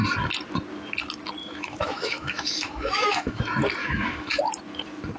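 Close-miked chewing of a mouthful of smoked pork and rice, with irregular wet mouth smacks, soft crunches and a few sharper clicks.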